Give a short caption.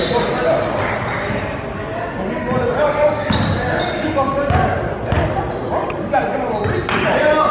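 Basketball bouncing on a hardwood gym floor during play, mixed with steady voices of players and spectators, all echoing in a large gymnasium.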